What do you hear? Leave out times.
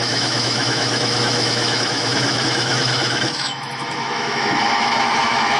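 A 1.5-inch hole saw in a milling machine spindle, run slowly in low gear, cutting through quarter-inch steel plate: a continuous grinding, scraping cut over the steady hum of the mill's motor.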